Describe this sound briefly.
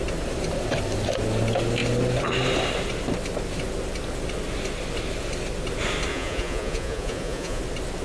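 Car engine heard from inside the cabin, idling quietly while the car waits at an intersection.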